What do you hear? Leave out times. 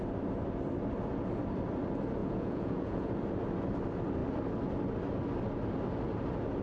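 Steady drone of a semi truck's diesel engine and road noise, heard from inside the cab while cruising at highway speed. Several steady engine tones sit over a low rumble, unchanging throughout.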